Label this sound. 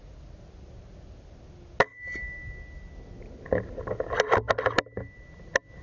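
air rifle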